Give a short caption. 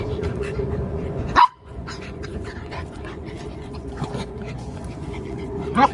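Small dogs play-fighting, panting with short yips and scuffling.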